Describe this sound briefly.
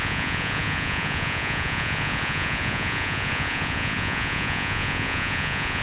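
Steady machine hum and hiss from running equipment, with a faint steady low tone and a low rumble beneath, unchanging throughout.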